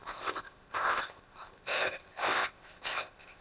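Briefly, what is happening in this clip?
Dry leaf litter crunching and rustling as a hand rakes through it, in about six short bursts.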